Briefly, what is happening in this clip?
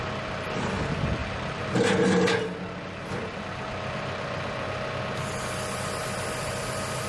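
Caterpillar 415F skip loader's diesel engine idling steadily while its loader bucket and rear grader blade are worked through the hydraulics.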